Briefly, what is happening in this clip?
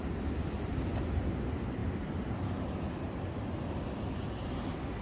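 Wind buffeting the microphone over waves washing against the shoreline rocks: a steady low rush with no distinct events.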